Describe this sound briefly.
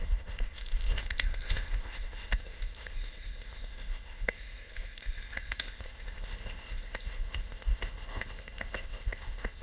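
YT Industries Capra carbon enduro mountain bike descending a dirt and stony gravel trail: tyres crunching over the ground, with dense, irregular clattering and rattling of the bike over bumps and stones. A steady low rumble of wind on the microphone runs underneath.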